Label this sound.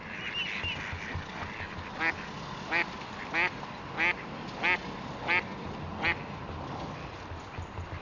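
duck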